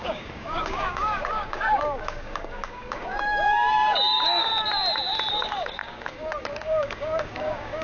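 Players and sideline spectators shouting during a football play, with scattered sharp clicks. About four seconds in, a referee's whistle blows, held for about a second and a half, signalling the play dead.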